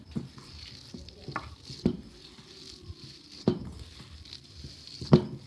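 Hand kneading a moist grated-cauliflower and gram-flour dough in a steel bowl: soft squishing and patting, with a few sharp knocks, the loudest near the end.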